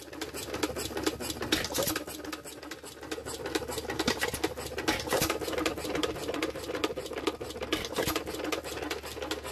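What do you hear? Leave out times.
International Harvester Famous 1 hp hit-and-miss engine running with a butter churn reduction gear turning: a fast, steady clatter of gear and valve train.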